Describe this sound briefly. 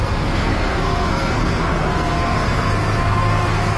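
Tractor diesel engine running steadily and hard under load, a continuous low drone with a thin steady high whine above it.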